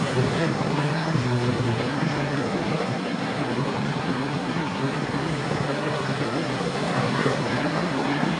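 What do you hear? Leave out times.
Steady loud noise of passing vehicles.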